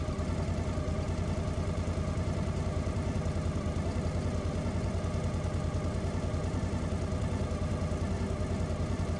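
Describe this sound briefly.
Motor scooter engines idling while stopped in traffic: a loud, steady low engine hum that does not change.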